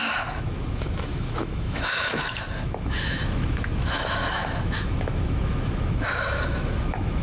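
A woman's stifled sobbing: four heavy, gasping breaths about two seconds apart.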